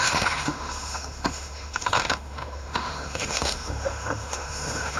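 Wet gill net being hauled by hand over the side of a wooden boat, water dripping and splashing off the mesh, with a few light knocks against the hull; the splashes come thickest about two seconds in and again near three and a half seconds.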